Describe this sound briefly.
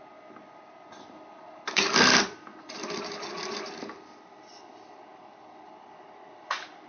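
Juki sewing machine starting a seam.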